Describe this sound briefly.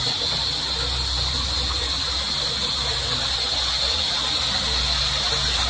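Steady high-pitched insect chorus over a constant hiss.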